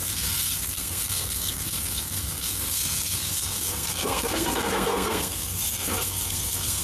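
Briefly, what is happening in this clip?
Garden hose spray nozzle hissing as its jet washes down a concrete dog-run floor.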